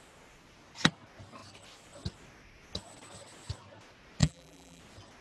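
About six sharp, separate clicks over faint room hiss, the loudest about a second in, halfway through and near the end: computer mouse clicks as the presentation slide is advanced.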